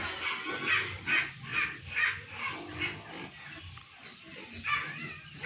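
A dog yelping and barking in short, repeated calls, dropping off in the middle and starting again near the end.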